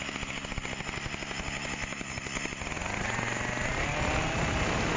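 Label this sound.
brush cutter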